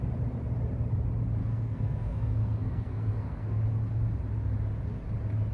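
Street traffic noise with a steady low engine hum that holds one pitch throughout.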